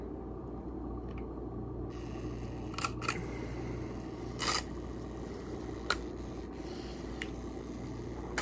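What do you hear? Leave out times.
Small portable blender bottle running, whirring steadily as it mixes a powdered drink, with several sharp clicks.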